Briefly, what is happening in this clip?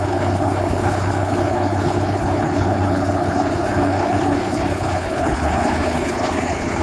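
Rába 250 tractor's six-cylinder diesel engine running steadily under load while pulling a tillage implement.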